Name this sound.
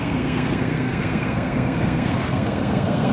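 engine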